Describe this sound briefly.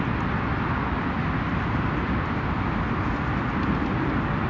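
Steady outdoor background hiss at an even level.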